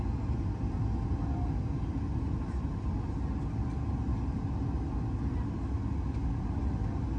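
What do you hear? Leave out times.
Steady, loud low rumble of a Boeing 737 MAX 8 cabin in flight: airflow over the fuselage and the drone of its CFM LEAP-1B engines during the approach.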